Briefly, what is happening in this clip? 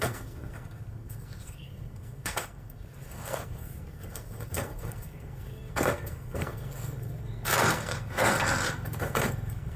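Dry wood veneer sheets rustling, crackling and snapping as they are handled and cut on a hand-operated lever-arm veneer cutter.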